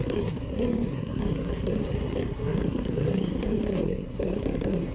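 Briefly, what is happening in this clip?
Four-stroke enduro motorcycle engine running close to the helmet-mounted microphone, its note wavering with the throttle on a rough trail. Scattered knocks and rattles come from the bike bouncing over rocks and branches.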